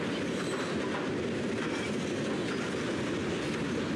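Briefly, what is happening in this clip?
Loaded freight train of steel-coil cars rolling past close by. The steel wheels make a steady, loud rumble on the rails, with clicks over the rail joints and a few short high-pitched wheel squeals.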